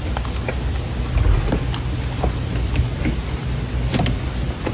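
Scattered light clicks and knocks of a wiring harness cable and plastic trim being handled and pressed into place in a car's door sill, with a louder thump about a second in, over a steady low hum.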